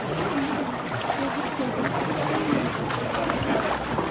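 Shallow canyon river water flowing steadily over stones, with indistinct voices of people wading in it.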